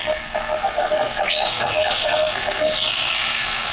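Tropical jungle ambience: a steady high insect drone under an animal call repeated in short quick notes, several a second, that stop shortly before the end, with a few higher calls breaking in.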